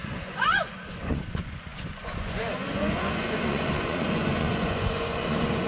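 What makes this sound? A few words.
wheel loader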